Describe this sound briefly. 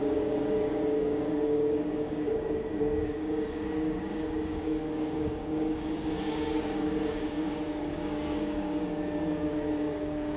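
Engine of a piece of tree-service machinery running steadily at speed.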